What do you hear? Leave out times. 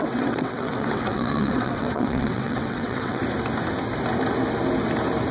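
Steady rain falling in a thunderstorm, a continuous hiss, with a handful of sharp taps standing out.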